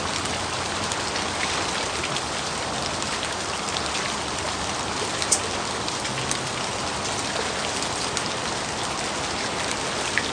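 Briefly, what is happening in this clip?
Steady hiss of rain, with scattered sharp ticks of single drops through it.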